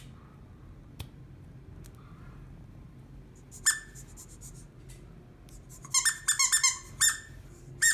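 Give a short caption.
Squeaky toy squeezed.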